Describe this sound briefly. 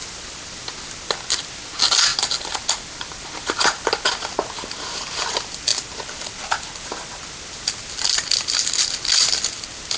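A trading-card pack wrapper being torn open and crinkled by hand.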